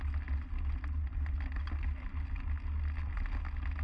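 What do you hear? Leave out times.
Steady rumble of wind buffeting and tyre vibration picked up by a camera mounted by the front wheel of a bike riding along a grassy track.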